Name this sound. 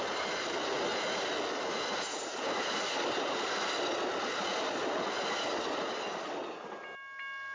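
crossing bell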